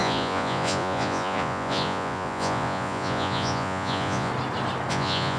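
Birds chirping, short high chirps repeated at uneven intervals, with a few light clicks in the first seconds.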